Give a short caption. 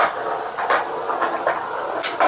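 A ball rattling around a plastic circular track toy as a kitten bats at it.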